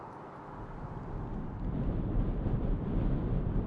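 Wind buffeting an outdoor microphone: a low rumble over a steady hiss, growing stronger after about a second.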